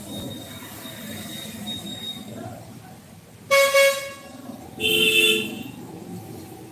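Two short honks of a vehicle horn about a second apart, the second a little lower and longer.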